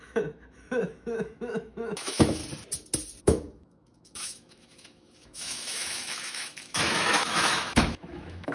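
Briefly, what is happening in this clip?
Kitchen prep sounds in quick succession: knife strikes and garlic cloves smashed under the flat of a knife blade on a wooden cutting board.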